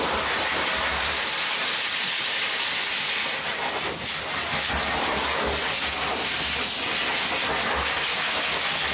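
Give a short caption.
High-velocity dog dryer blowing air through its hose onto a wet dog's coat: a loud, continuous hiss with a low rumble under it. The loudness swells and dips as the nozzle is moved.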